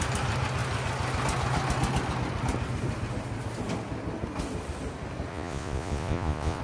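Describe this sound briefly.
Three-wheeled truck's single-cylinder engine running with a rapid, even chugging.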